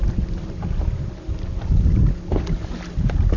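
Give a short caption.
Wind blowing on the microphone: a steady low rumble.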